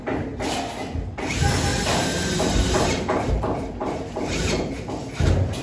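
Irregular knocks, clatter and scraping from work on a steel-channel suspended ceiling frame.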